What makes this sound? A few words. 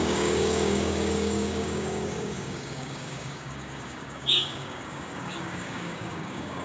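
vehicle engine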